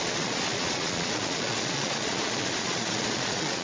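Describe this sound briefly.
Small waterfall cascading down a rocky channel.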